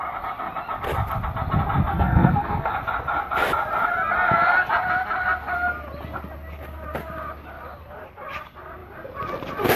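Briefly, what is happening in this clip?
Chickens clucking with a rooster crowing.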